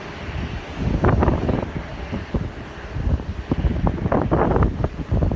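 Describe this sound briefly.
Distant jet airliner engine noise as an aircraft comes in to land, a steady hum.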